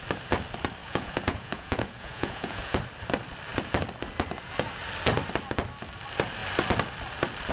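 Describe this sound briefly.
Aerial fireworks bursting in rapid, irregular succession.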